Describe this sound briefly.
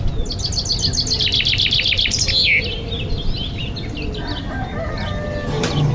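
Songbirds chirping in the background.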